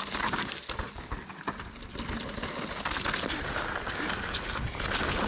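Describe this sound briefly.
Mountain bike riding down a rough, rutted dirt trail: tyres rumbling over the ground with frequent knocks and rattles from the bike, and wind on the microphone.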